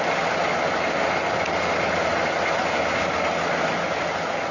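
A steady engine hum, like a vehicle engine idling.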